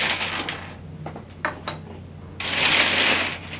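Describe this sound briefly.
Loose plastic Lego pieces rattling and clattering as hands sift through a pile of them. A few single clicks come first.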